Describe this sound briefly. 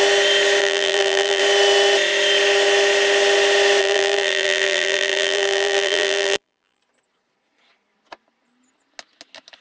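Ferrex bench belt-and-disc sander running steadily, with a small piece of wood held against the sanding belt; the motor noise holds a few fixed tones.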